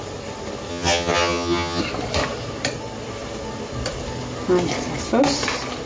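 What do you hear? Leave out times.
Metal ladle and utensils stirring in a stainless steel pot of simmering broth, with scattered sharp clinks of metal against the pot's rim and sides.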